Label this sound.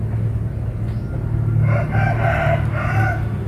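rooster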